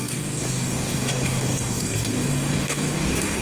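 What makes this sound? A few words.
vehicle engine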